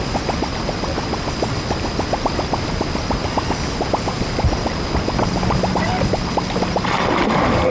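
Topwater musky lure gurgling and plopping across the surface as it is reeled in, a steady run of small watery plips several times a second. About six and a half seconds in, a louder splashing surge as a musky strikes at the lure.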